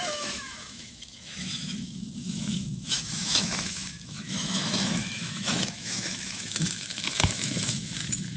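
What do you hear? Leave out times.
Digging into dry ground with a hand digging tool to lift comfrey roots: irregular crunching, scraping and tearing of dry grass, soil and roots, with scattered sharp clicks.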